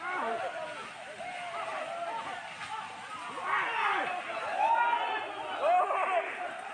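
A crowd of people shouting and calling at once, many voices overlapping, some calls louder than others.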